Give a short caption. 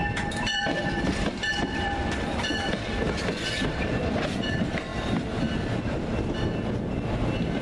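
Amtrak Downeaster passenger train passing a grade crossing.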